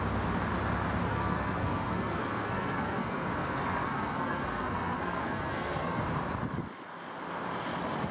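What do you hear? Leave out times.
Jet engine noise from an Airbus A321neo climbing away after takeoff.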